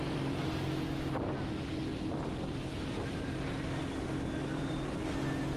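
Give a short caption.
Motorboat under way at a steady cruising speed: a constant engine drone mixed with wind buffeting the microphone and water rushing past the hull.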